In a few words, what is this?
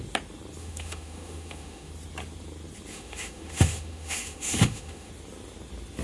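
cat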